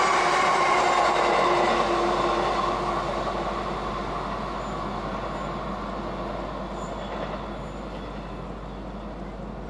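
A train passing on the main line and moving away. It is loud at first with a steady multi-tone hum over the rail noise, then dies down over several seconds.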